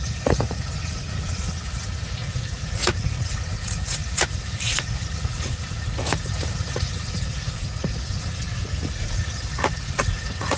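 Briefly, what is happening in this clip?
Knife chopping onion and carrot on a plastic cutting board.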